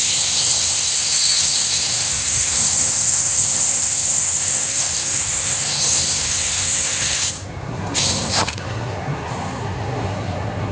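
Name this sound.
spray gun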